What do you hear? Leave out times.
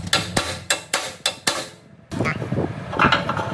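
Sharp taps and clinks of hand work on metal parts, coming in quick runs of several strokes with short pauses between.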